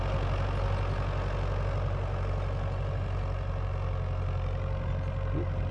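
Diesel engine of a Ford farm tractor of about 70 horsepower, running steadily under load while pulling a disc plough through dry soil.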